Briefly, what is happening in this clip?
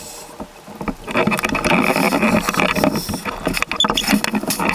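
Scuba regulator breathing recorded underwater: hissing inhalations alternating with rushing bursts of exhaled bubbles.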